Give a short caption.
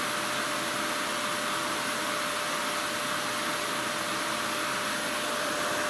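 Wood lathe running steadily with a lathe knife cutting a spinning wooden spindle: a constant whir with a thin steady whine and the hiss of the cut, swelling slightly a couple of times as the blade bites.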